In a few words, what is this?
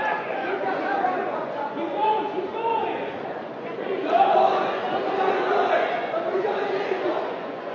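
voices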